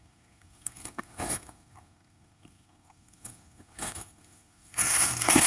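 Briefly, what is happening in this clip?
Dry rice stubble, grass and soil rustling and scraping as a crab burrow is dug out with a digging stick and by hand, in irregular bursts with near-quiet gaps.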